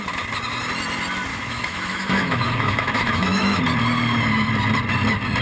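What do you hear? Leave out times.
Dacia Duster No Limit race car's engine pulling hard through the gears, its revs climbing and dropping at each shift.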